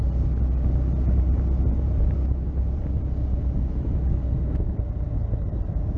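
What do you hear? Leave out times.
Motorcycle on the move at road speed: its engine running steadily under a low wind rumble on the bike-mounted camera's microphone.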